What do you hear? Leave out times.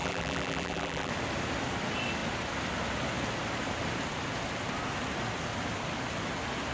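Heavy rain falling as a steady hiss, with road traffic running on the wet road. A vehicle horn toots briefly late on.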